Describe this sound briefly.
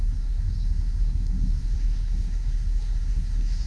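The 2003 GMC Sierra 2500HD's 6.0-litre V8 idling steadily, a low even rumble.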